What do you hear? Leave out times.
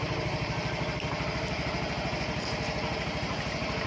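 Yamaha Mio scooter's single-cylinder four-stroke engine running steadily at low speed with an even, fast pulse, turning the wheel while the speedometer reads about 20 km/h.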